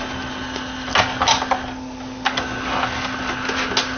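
Clicks as a CD-R goes onto the tray of an open Panasonic CD player. From about two and a half seconds in, a steady high whine as the tray-loading mechanism runs, over a low steady hum. The loading belt is worn and needs replacing.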